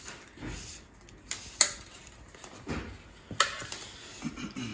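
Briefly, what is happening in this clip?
Scattered light clicks and knocks from handling an electric scooter's brake lever and brake cable, with a few dull thumps in between.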